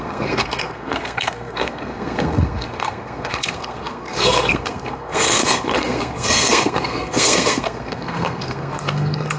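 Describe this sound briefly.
People eating Korean home-cooked side dishes: chewing and crunching, with many short sharp clicks.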